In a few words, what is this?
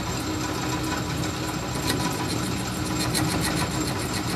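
lathe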